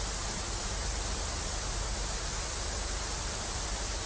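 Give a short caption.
Off-air television static: a steady, even hiss of white noise, brightest in the high end.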